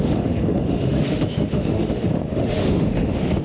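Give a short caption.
Wind buffeting a helmet camera's microphone during a fast downhill ski run.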